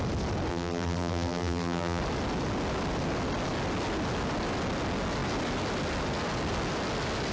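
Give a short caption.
Motorboat running at planing speed: a loud, steady rush of engine and water noise, with wind buffeting the microphone.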